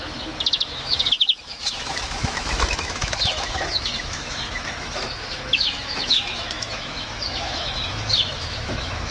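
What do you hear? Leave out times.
Small songbirds chirping over and over in short high calls, over a steady low rumble, with wing flutters as birds come and go at a balcony seed feeder.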